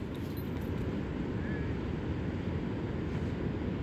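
A small dog digging in loose beach sand with her front paws, under a steady low rush of surf and wind.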